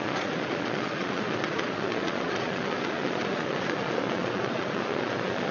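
Large-scale live steam model train running on the track: irregular light clicks over a steady hiss.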